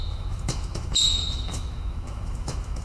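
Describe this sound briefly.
Sneaker soles striking and squeaking on a fencing strip during quick advance-retreat footwork.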